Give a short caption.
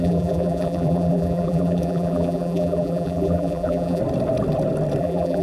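Steady underwater drone: a constant low hum and a higher hum over a wash of water noise, heard by a camera submerged on a reef.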